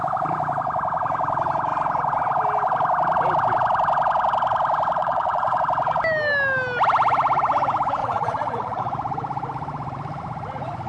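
Siren on a motorcade vehicle sounding a fast warble, with a falling pitch sweep about six and a half seconds in before it starts again at its loudest; it then fades steadily as the convoy moves off.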